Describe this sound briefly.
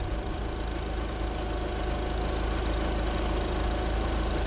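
Yale forklift engine running steadily while it hoists a semi's charge air cooler out on a strap.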